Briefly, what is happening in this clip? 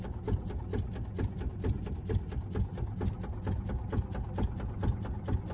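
Small fishing boat's engine running steadily with a rapid, even chugging.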